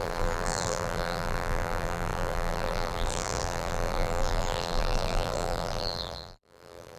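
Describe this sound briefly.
Dawn chorus: many birds singing and calling at once over a steady background hiss.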